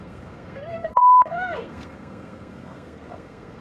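A censor bleep: one short, steady, high beep about a third of a second long, blanking out a spoken word about a second in, with a few words of speech on either side of it.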